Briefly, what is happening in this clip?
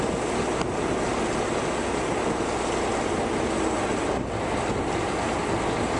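Boat's hydraulic winch and engine running steadily, a loud rumble with a low hum, as the piston core is hauled back aboard.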